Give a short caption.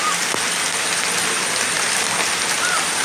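Light rain falling steadily on standing water and banana leaves, an even hiss with scattered louder drips.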